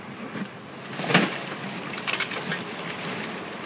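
A swarm of honeybees buzzing, growing louder about a second in as the swarm is disturbed. One sharp knock comes about one and a half seconds in, followed by a few lighter knocks.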